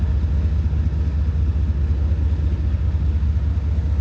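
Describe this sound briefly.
Covered hopper cars of a freight train rolling past with a steady low rumble and fast clicking of wheels over the rail.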